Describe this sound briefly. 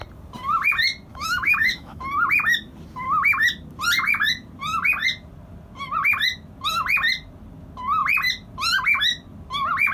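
Male cockatiel singing.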